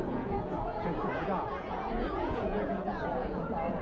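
Crowd chatter: many students talking at once in a packed room, a steady babble of overlapping voices.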